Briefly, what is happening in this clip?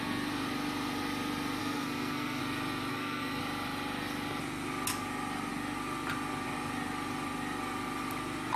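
Generator engine running steadily while the mains power is out.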